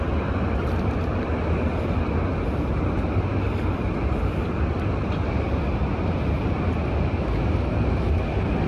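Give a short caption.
Steady noise of a moving vehicle: an even rush with a low rumble underneath, slowly growing louder.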